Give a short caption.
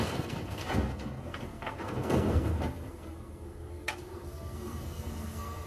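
John Deere 350G excavator's diesel engine running steadily, with the engine and hydraulics working harder while the bucket digs. Several spells of crashing and scraping as the steel bucket bites into broken rock and stones tumble out of it.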